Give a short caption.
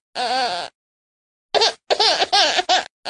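A high-pitched voice in rapid short hiccuping bursts, each run ending in a breathy intake.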